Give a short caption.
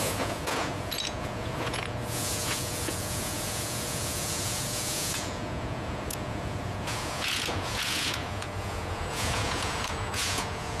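Factory tool noise.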